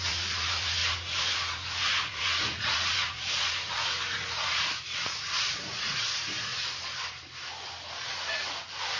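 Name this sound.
plastering trowel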